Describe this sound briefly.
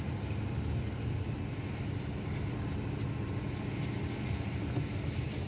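Steady low rumble inside a car cabin while driving in rain: engine and tyres on a wet road.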